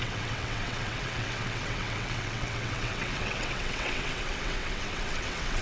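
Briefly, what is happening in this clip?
Seawater washing and lapping in a sea cave around a drifting inflatable boat, as a constant noisy wash.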